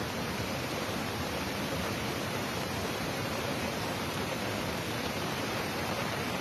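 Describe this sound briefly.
Floodwater of a swollen, muddy river rushing by in a steady, even noise of churning water.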